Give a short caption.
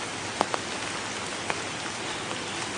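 Steady rain, with many separate drops pattering sharply on nearby water and leaves.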